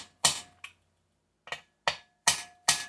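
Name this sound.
hammer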